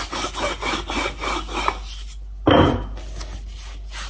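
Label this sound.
rolling pin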